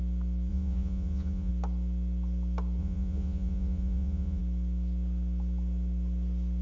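Steady low electrical mains hum, with a couple of faint clicks about two and three seconds in.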